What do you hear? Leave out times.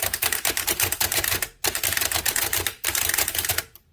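Antique Bennett typewriter, a tiny single-element machine with a type cylinder, typed at speed.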